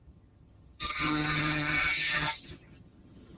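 A man's voice holding one long, steady 'uhh' for about a second and a half, starting about half a second in and fading out, heard over a video-call connection.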